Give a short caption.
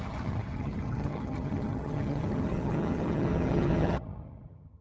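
Sea water splashing and churning as a person thrashes in the waves.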